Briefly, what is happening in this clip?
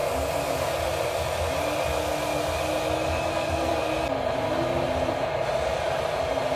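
Huina RC crawler excavator's electric motors and gears running as the boom, arm and bucket move through sand: a steady mechanical hum with a whine that shifts up and down in pitch as each movement starts and stops.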